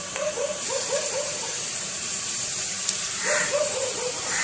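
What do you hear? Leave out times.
Hot oil sizzling steadily as a small poori fries in a miniature clay pot. Over it, an animal calls in three runs of three or four short, quick notes.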